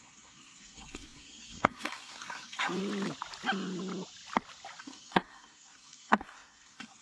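A dog giving two short pitched calls in quick succession about three seconds in, with a few sharp knocks scattered through.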